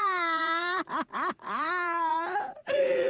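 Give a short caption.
A woman's voice moaning in distress: two long, drawn-out wails, each dipping and rising in pitch.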